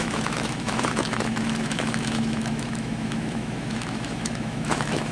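Clear plastic bag of loose holographic glitter crinkling as fingers squeeze and turn it, a continuous run of small crackles.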